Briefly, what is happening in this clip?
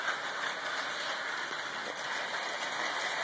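Bachmann Hogwarts Express electric model train running around its track: a faint, steady whir of the motor and wheels.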